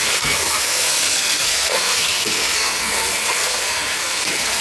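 Raw chicken pieces sizzling in hot oil with fried onions in a metal pot, stirred with a slotted spatula that scrapes and clicks against the pot. This is the stage where the chicken is seared in the onion oil.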